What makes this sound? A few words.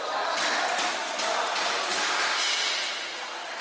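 squash ball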